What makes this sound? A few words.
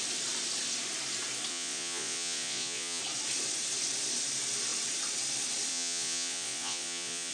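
water tap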